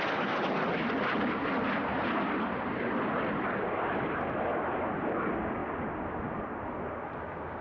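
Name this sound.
jet aircraft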